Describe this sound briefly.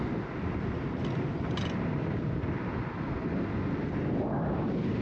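Wind buffeting the microphone and road noise from a Kaabo Wolf King GT dual-motor electric scooter ridden fast, with a faint motor whine that drifts slightly in pitch.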